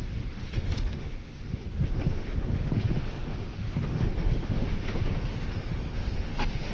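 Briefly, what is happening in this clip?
Wind buffeting the microphone of a helmet-mounted camera as a mountain bike rides a dirt trail, with the rumble of the tyres and scattered clicks and rattles from the bike over bumps.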